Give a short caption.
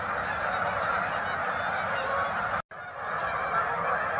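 A large flock of Canada geese honking continuously, hundreds of overlapping calls merging into a dense din.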